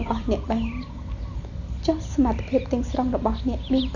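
A woman speaking in Khmer, reading aloud in short phrases with a pause of about a second in the middle, over a steady low hum.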